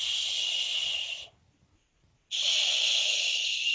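Two long shushing "shhh" sounds made by voice, one at the start and one about halfway through, each lasting about a second and a half.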